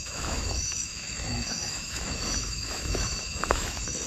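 Night insects calling steadily, a high continuous trill with a short high chirp repeating a little more than once a second, over the low rustle of footsteps moving through grass and brush.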